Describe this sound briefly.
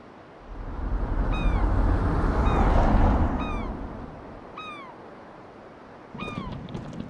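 Gulls calling.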